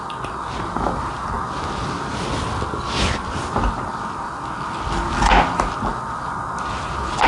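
Kitchen knife cutting a red bell pepper on a cutting board: quiet handling of the pepper, then two sharp knocks of the blade against the board, the louder one about five seconds in and another near the end.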